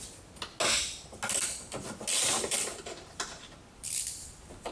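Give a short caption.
Hand work inside a car door with its trim panel off: irregular sharp clicks, knocks and short rattles as metal parts, plastic clips and tools are handled against the door's inner frame.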